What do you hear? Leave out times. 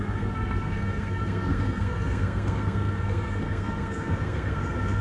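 Electric drive motor of a motorized lecture-hall chalkboard running as the board panels slide.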